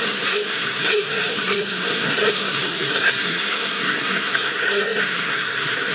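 Dirt bike engines running, their pitch rising and falling as the throttles open and close, over a steady hiss, with a few sharp knocks.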